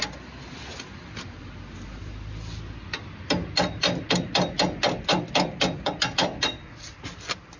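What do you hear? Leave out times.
Chipping hammer striking a fresh stick weld on the steel table frame to knock off the slag.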